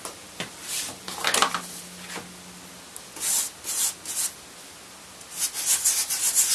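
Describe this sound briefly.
Paintbrush rubbing and dabbing wet laminating resin into sanded fibreglass.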